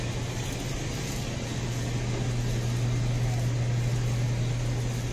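Steady low hum under a constant wash of background noise, the ambience inside a grocery store's meat section.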